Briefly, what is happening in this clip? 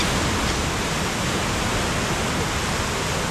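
Black Sea storm surf: heavy waves breaking and washing up the shore in a steady, loud rush.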